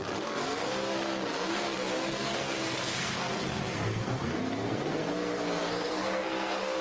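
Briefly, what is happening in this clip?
Drag car's engine revving several times.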